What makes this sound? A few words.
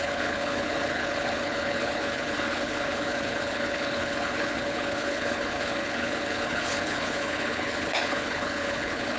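hum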